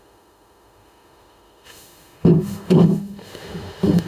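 Stainless steel melting-furnace body knocking down onto a wooden table: two knocks about half a second apart, two and a half seconds in, with a brief ringing after them.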